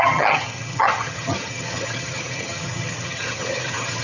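Boxer dogs barking in play: three short, loud barks in quick succession, then a faint fourth about one and a half seconds in. A steady low hum continues underneath.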